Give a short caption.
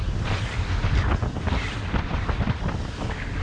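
Powerboat running at speed through choppy water: a steady engine hum under heavy wind buffeting on the microphone, with splashing and hull slaps from the spray.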